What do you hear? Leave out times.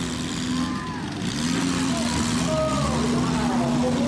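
Demolition-derby cars' engines running and revving together, many at once, with pitches rising and falling throughout.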